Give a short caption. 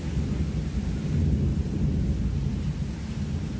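Heavy rain pouring with thunder rumbling.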